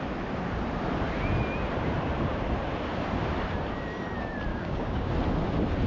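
Black Sea surf washing in steadily, mixed with wind buffeting the microphone.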